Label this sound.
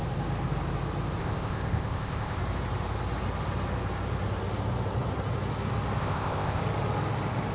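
truck engine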